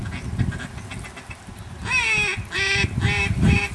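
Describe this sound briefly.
Duck quacking in a hen mallard's descending series.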